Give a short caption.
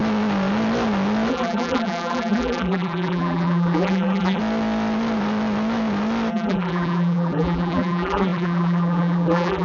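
Racing car's engine heard from inside the cockpit, running hard, its pitch falling and climbing back several times as the car slows and accelerates again, over a loud rush of road and wind noise.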